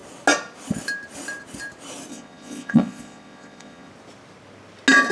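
Ceramic Homer Laughlin Kitchen Kraft jar being handled: a few light clinks and knocks of the pottery. The first, about half a second in, leaves a short ringing tone, a duller knock comes about three seconds in, and a louder ringing clink comes near the end.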